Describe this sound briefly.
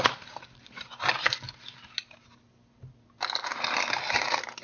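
Cardboard pie box and its paper wrapper being opened by hand: a run of crackles and scrapes.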